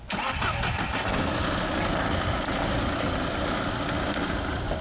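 Tata Safari Storme's diesel engine running steadily at low revs as the SUV creeps down into a trench, with a sharp click just after the start.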